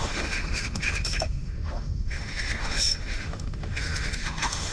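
Spinning reel being cranked while fighting a hooked crappie, a fine mechanical whirring and ticking, over a steady low rumble.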